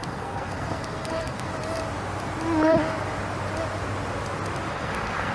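Flying insects whining near the microphone over a steady outdoor hiss. One passes close and loud about two and a half seconds in, its buzz bending in pitch. The sound cuts off just before the end.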